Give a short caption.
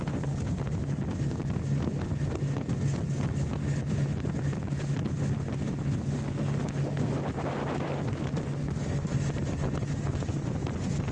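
A 1991 Johnson 20 hp two-stroke tiller outboard runs at full throttle on a 14-foot aluminum boat, a steady engine drone under a rush of wind and water.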